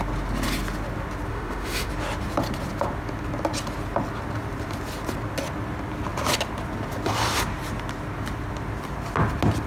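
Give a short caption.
Handling of a paper sketchbook: soft page and cover rustles and scattered light taps as it is closed and turned over.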